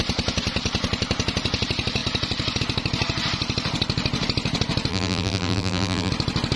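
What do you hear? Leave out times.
Homemade circular-saw bench (serkel) running steadily while its large blade rips a mahogany log, over a steady engine hum.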